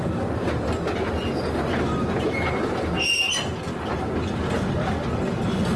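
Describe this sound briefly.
Taipingshan forest railway 'bong bong' train running steadily along its narrow-gauge track, heard from on board.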